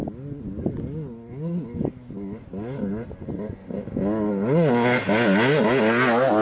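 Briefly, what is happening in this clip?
Two-stroke single-cylinder engine of a KTM 125 XCW enduro bike revving up and easing off again and again as it is ridden off-road. It comes in several separate stretches that cut off suddenly.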